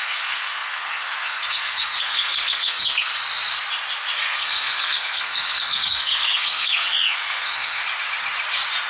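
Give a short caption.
A dense chorus of many small birds chirping, with quick high twitters overlapping without a break.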